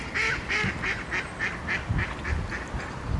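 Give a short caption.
Waterfowl calling.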